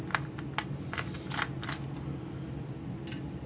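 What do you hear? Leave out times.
A screwdriver driving small screws through a metal drive bracket into an SSD: irregular light metallic clicks and ticks, over a steady low hum.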